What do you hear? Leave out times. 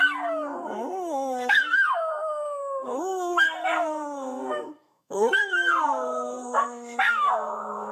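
Miniature schnauzer howling over and over.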